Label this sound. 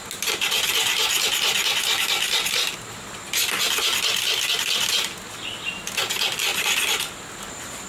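wire scraping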